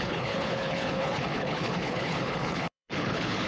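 Large diesel outboard motor on a RIB running steadily while moored, its propeller churning the water. The sound drops out for a split second about two and a half seconds in, then the same running noise resumes.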